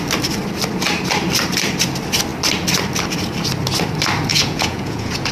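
A small deck of Rainbow oracle cards being shuffled by hand: a run of quick, irregular card flicks and clicks that thins out about four and a half seconds in.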